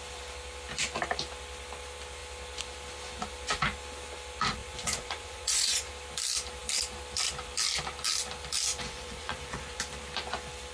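Hand ratchet driving a screw into an office chair's plastic armrest. A few single clicks come first, then a run of about eight ratchet strokes, roughly two a second, in the middle.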